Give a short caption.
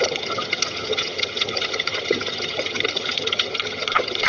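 Underwater sound through a camera housing: a steady crackling hiss scattered with sharp clicks.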